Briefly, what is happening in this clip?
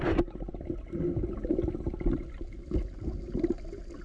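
Muffled churning and gurgling of water heard through an underwater camera, with scattered knocks.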